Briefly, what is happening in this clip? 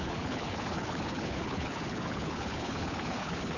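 Navy Sikorsky H-60 Seahawk helicopter hovering close by: its rotor and turbine engines make a loud, steady wash of noise.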